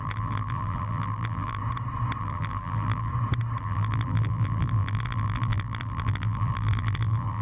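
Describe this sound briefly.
Steady, loud wind rush buffeting a bicycle-mounted camera's microphone during a fast downhill coast.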